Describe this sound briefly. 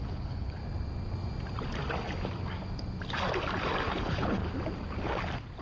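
Kayak paddle strokes in calm river water.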